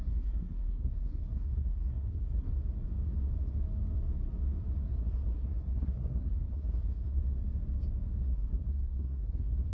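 Steady low rumble of a car on the move, heard from inside the cabin: engine and tyre noise without change.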